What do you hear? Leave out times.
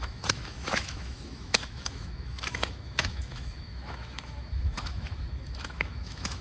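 Footsteps on a wet, slushy road: a run of faint, irregular steps and small clicks over a low rumble.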